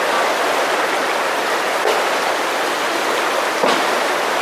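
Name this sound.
river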